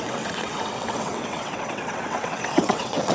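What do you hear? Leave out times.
Radio-controlled monster trucks driving over a dirt track and wooden jump ramps, with a few sharp knocks as tyres and chassis strike the ramps.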